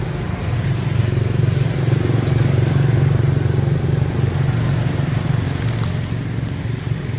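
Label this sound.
vehicle engine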